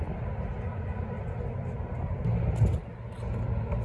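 Wind on the microphone: an uneven low rumble that swells a little more than halfway through, then briefly drops away.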